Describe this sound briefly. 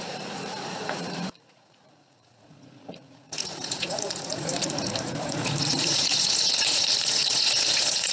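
Breaded potato koftas frying in hot oil in a pan.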